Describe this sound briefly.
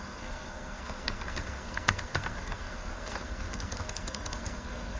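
Computer keyboard being typed on.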